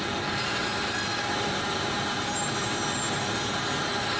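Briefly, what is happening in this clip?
LPKF Protomat S62 PCB milling machine's high-speed spindle running steadily as a 2 mm mill bit cuts the mounting holes in a copper-clad board, with a high squealing whine.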